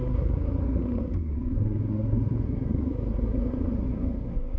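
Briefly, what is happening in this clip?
Honda Varadero XL1000V's 1000 cc V-twin engine running under way, its pitch climbing and dropping back again and again as the throttle is worked.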